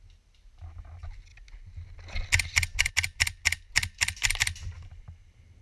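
An airsoft rifle fires a quick string of about a dozen shots, roughly five a second, lasting about two and a half seconds. The sound is muffled by a closed waterproof camera housing.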